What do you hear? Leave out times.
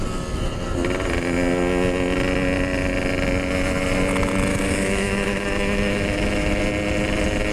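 Two-stroke Yamaha motorcycle engine running under way, heard from on the bike with wind rumble on the microphone.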